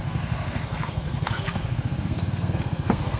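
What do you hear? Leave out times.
Outdoor background noise: a steady low rumble with a thin, steady high-pitched whine above it and scattered faint clicks.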